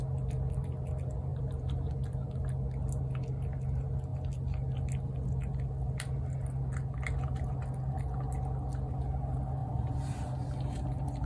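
A cat eating wet pâté cat food from a plate: soft, wet chewing with many small clicks and smacks, and one sharper click about five and a half seconds in. A steady low hum runs underneath.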